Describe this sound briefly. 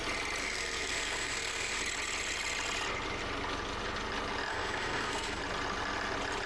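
A drill press motor runs steadily while a 3/16-inch twist drill bores through a small brass tube held in a vise.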